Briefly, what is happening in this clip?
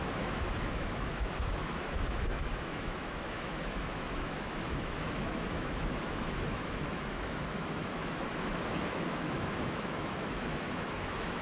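Sea surf washing against a rocky shore, rising and falling in slow swells.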